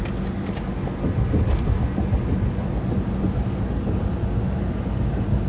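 Steady low rumble of a moving car heard from inside the cabin: engine and tyre noise on the road, with a faint steady hum.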